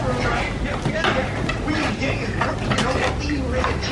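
Cardboard doll box and its packaging fastenings being handled as a doll is freed from the box, with a few sharp clicks and snaps: one about a second in, a couple around three seconds, and one near the end. Faint murmured voices underneath.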